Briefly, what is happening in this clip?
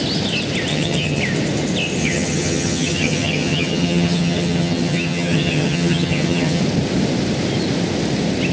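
Shallow rocky stream rushing steadily, with birds calling over it in repeated runs of short high notes that step down in pitch.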